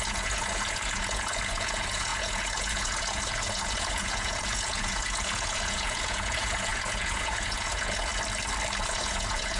bad freienwalde/oder: kurfürstenquelle - the city, the country & me: fountain
fountain
the city, the country & me: december 31, 2014
Bad Freienwalde (Oder), Germany, 31 December, ~15:00